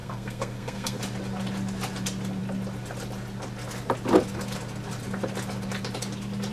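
Pork-chop gravy simmering in a skillet: a steady patter of small bubbles popping, over a steady low hum, with one louder knock about four seconds in.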